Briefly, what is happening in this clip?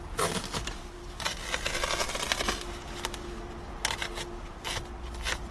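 Utility knife slicing and tearing a truck seat's fabric cover along its seam, with the cover and a plastic coverall rustling as it is pulled open.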